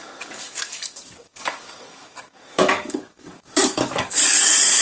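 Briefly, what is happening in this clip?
Plastic humidifier part being scrubbed with a sponge over a stainless-steel sink of water: soft scratchy rubbing and splashing.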